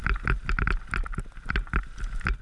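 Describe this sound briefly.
Mountain bike rolling over a rocky gravel trail, heard from a camera riding along with it: many irregular knocks and rattles from the stones, over a low rumble of wind on the microphone.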